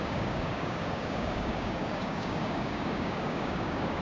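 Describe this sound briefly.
Fast, muddy mountain river rushing over rocks and gravel.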